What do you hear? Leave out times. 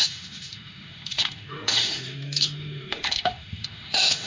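Steel spatula clinking and scraping against an iron kadai and a steel mixer-grinder jar as fried beetroot chutney ingredients are scooped into the jar, in a series of irregular clinks. Frying sizzle is heard for the first moment and stops suddenly.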